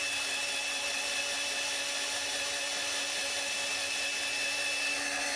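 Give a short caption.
Ryobi 12V cordless drill running at its low-speed setting on a rebuilt battery pack, boring steadily into a wooden plank. The motor holds an even, unchanging whine under load.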